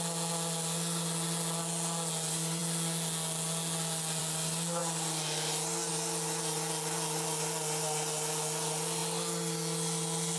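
Mirka random orbital sander running steadily with a coarse, well-used 80-grit disc, sanding down the carved wooden back of a guitar body: a constant motor hum with sanding hiss.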